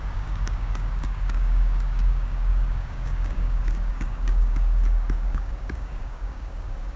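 Eurasian magpies pecking at food on the ground: irregular sharp beak taps and clicks, a few a second, over a steady low rumble.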